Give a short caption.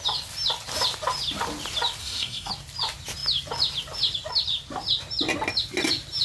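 Chickens calling.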